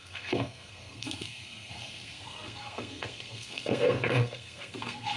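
Peanuts, cumin, mustard seeds and curry leaves with turmeric sizzling in hot oil in a nonstick kadai, while a wooden spatula stirs and scrapes the pan. There are a few knocks of the spatula against the pan, the loudest cluster about three and a half seconds in.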